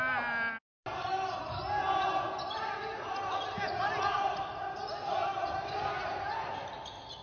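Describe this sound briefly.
Basketball scrimmage on a hardwood gym floor: the ball bouncing, sneakers squeaking in short chirps, and players calling out, all echoing in a large hall.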